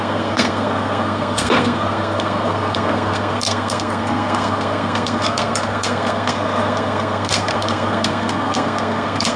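Screwdriver prying at the worn-out thrust washer of a steam-engine speed governor held in a lathe chuck. Scattered sharp metal clicks and taps are heard, the loudest about one and a half seconds in, as the shattered bearing parts are worked loose. A steady low hum runs underneath.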